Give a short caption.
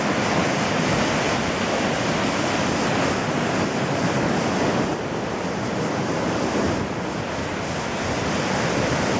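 Ocean surf breaking and washing up a sandy beach, a steady rushing noise that swells and eases as waves break, with wind on the microphone.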